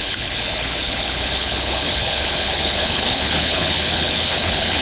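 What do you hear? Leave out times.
Ex-British Army 0-6-0 saddle tank steam locomotive standing with steam up, hissing loudly and steadily.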